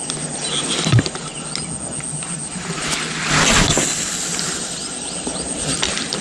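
Spinning rod and reel being handled and cast: a sharp knock about a second in, a short swish about three and a half seconds in as the rod swings, then a few sharp clicks of the reel near the end.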